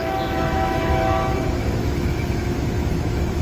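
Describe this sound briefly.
ALCO RS-1 diesel-electric locomotive hauling a short freight train, its low engine rumble growing louder as it pulls.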